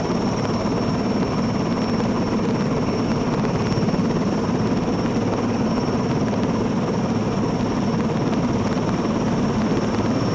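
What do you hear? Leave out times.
Helicopter in flight.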